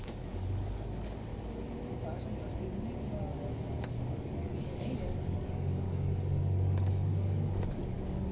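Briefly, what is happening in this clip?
City bus heard from inside, its engine running under load as it drives along.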